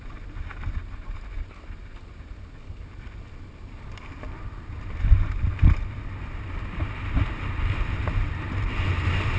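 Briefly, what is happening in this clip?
Wind buffeting the microphone over the rumble of a mountain bike's tyres and frame rattling down a dirt trail.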